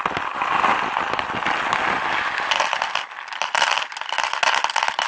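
Dry cat food poured from a crinkly plastic Purina Friskies pouch into a plastic bowl: the bag crinkles while kibble rattles into the bowl in rapid clicks, thickest in the last two seconds, then stops suddenly. It is a sound the cat knows means food.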